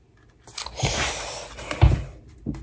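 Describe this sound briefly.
Paper handled close by.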